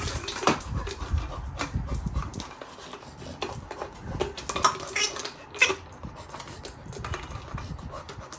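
Labrador puppy chewing and nosing a plastic toy ball, with irregular clicks and knocks of teeth on the ball and the ball on the tile floor.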